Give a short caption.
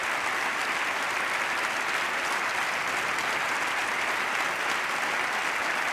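Large audience applauding.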